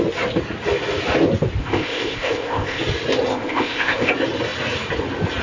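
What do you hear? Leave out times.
Milk squirting from a cow's teats into a metal pail during hand milking, a steady run of spurts.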